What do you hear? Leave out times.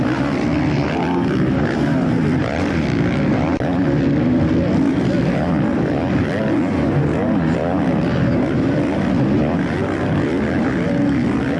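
Several 500 cc motocross bike engines revving at once, their pitch rising and falling over and over as the riders open and close the throttle.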